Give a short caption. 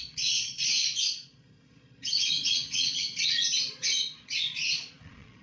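Lovebirds chattering.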